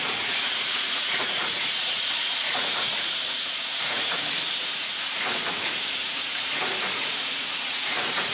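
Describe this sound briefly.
Automatic wire-forming machine running as it bends wire into pail handles, with a steady hiss and a fast, regular clatter of knocks from its forming tools.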